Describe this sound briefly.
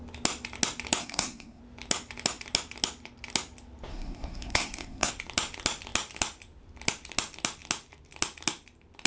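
Handheld chiropractic adjusting instrument firing against the neck and upper spine: sharp mechanical clicks in quick runs of several, with short pauses between the runs.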